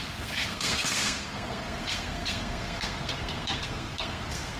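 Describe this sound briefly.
Pneumatic wrench on the front suspension bolts: a few short bursts.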